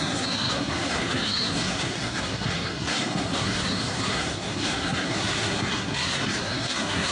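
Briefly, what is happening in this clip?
Covered freight wagons rolling past.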